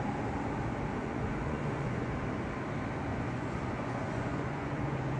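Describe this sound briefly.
Madrid Metro Line 10 electric train pulling out of the station: the whine of its traction motors rises in pitch as it accelerates, over a steady rumble of wheels on rail.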